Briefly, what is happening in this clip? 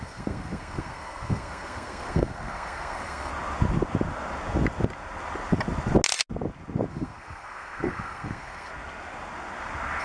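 V-22 Osprey tiltrotor flying overhead.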